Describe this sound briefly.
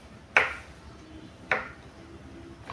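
A knife slicing tempeh into thin pieces on a wooden cutting board.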